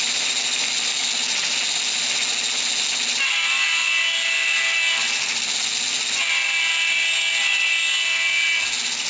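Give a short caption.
Phoenix BigSound PB9 model-train sound board playing through its small speaker: a steady running-locomotive sound, with the locomotive's whistle sounding the grade-crossing signal over it, two long blasts, a short one and a long one.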